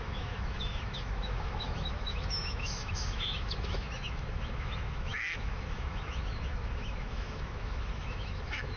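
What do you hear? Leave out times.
Mallard ducks quacking quietly over a faint low rumble.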